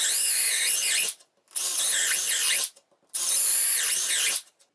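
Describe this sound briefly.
Parkside Performance 12V brushless cordless drill boring a run of holes in wood, one after another.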